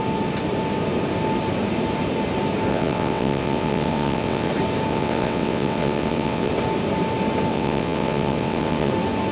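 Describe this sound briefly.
Steady cabin noise inside an Airbus A380 taxiing, the engines and airflow making an even rush with a steady high whine held throughout.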